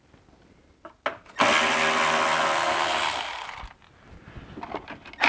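Cordless power ratchet running for about two seconds, starting about a second in, spinning off a fastener. It runs down, then starts again just before the end, with a few light clicks of handling in between.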